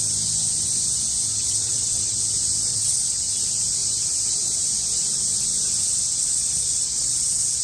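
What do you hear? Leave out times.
Steady, high-pitched chorus of summer cicadas with a faint low hum beneath.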